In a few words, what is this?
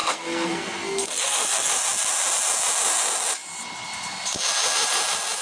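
welder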